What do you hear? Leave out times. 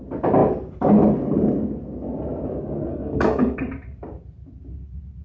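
Irregular knocks and clacks of play at a pool table: the cue tip striking the cue ball and the ball knocking off the cushions.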